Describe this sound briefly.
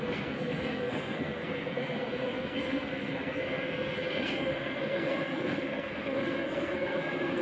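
Inside an 81-541.2 metro car running through a tunnel: a steady loud rumble of wheels on rails, overlaid by a whine of several tones from the traction drive.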